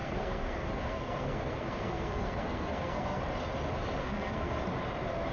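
Steady outdoor rush of passing road traffic mixed with the wind and tyre noise of a moving bicycle, with no single sound standing out.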